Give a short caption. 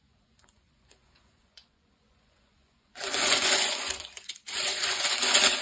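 A cardboard shoebox and its tissue paper being handled by gloved hands.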